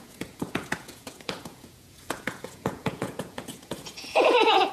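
Light, irregular tapping and patting on foam puzzle mats, then about four seconds in a toddler's loud, wavering squeal.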